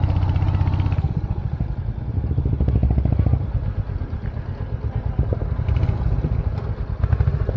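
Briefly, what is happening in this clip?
Royal Enfield motorcycle engine running under load on a steep climb, its level rising and falling with the throttle.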